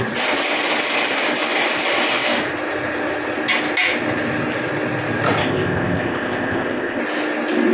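Metal clinks and knocks from a chuck key working the jaws of a metal lathe's four-jaw chuck while the spindle is stopped, over a steady machine hum. About half a second in, a loud whining noise runs for about two seconds, and near the end the lathe motor starts and spins up.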